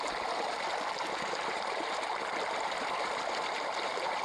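Steady rush of running water, like a small stream or trickle, with a few faint ticks.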